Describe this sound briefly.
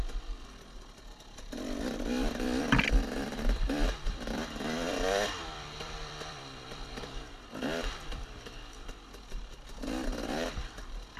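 KTM 250 XC two-stroke dirt bike engine revving up and dropping off again and again as it is ridden hard over very rough ground, with knocks and clatter from the bike over the bumps.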